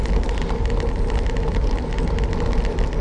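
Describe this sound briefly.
Steady wind rush on the microphone of a bike-mounted camera as a cyclocross bike rolls over a bumpy dirt track, with constant small knocks and rattles from the bike and tyres on the rough ground.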